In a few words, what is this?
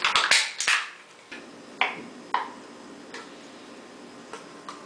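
soda can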